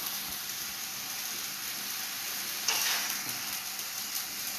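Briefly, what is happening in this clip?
Vegetable curry sizzling steadily in a black kadai on the stove.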